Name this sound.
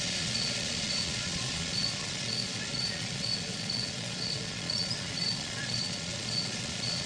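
cricket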